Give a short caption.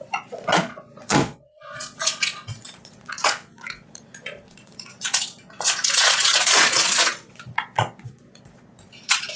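2018-19 Panini Prizm basketball cello packs being handled and opened by hand.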